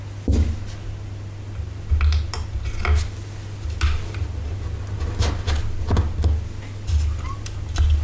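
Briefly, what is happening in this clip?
Irregular small clicks and taps of hand tools working on a graphics card's circuit board while new capacitors are fitted.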